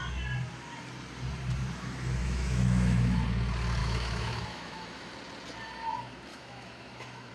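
A pickup truck drives past close by: its engine rumble and tyre noise build to a peak about three seconds in, then fall away.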